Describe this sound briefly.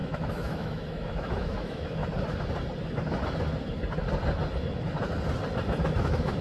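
Freight train tank cars rolling past.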